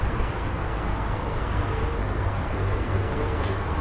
Ambience - morning - window - city - calm - pigeon
Morning ambience at a city window with occasionnal pigeons.
ambiance, ambience, birds, calm, city, field-recording, morning, pigeon, town, window